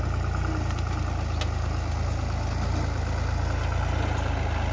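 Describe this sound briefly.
Fiat 480 tractor's three-cylinder diesel engine running steadily with a deep, even hum while pulling a disc harrow through the soil.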